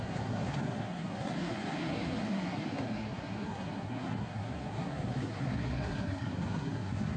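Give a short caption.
Double-stack intermodal freight train passing at close range: a steady rumble and rattle of steel wheels on rail as the loaded well cars roll by, with faint high wheel squeal coming and going.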